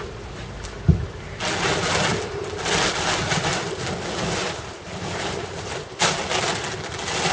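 Handling noise: uneven rustling that swells and fades, with two brief knocks, one just over half a second in and one about six seconds in.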